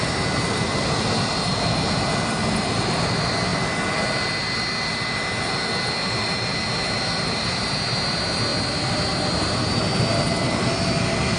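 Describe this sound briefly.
Rolls-Royce RB211 turbofan engines of a Boeing 757 running steadily: an even jet rush with a constant high-pitched whine layered over it.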